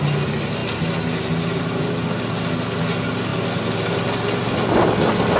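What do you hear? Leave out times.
Toro ZS4200T zero-turn riding mower running under load as its deck blades cut through tall, dense meadow grass, the engine note shifting slightly in pitch.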